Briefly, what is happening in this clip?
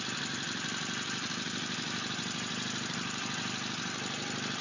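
Chang Jiang M1 motorcycle's flat-twin engine idling steadily.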